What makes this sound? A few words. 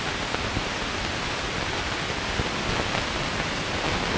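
film soundtrack noise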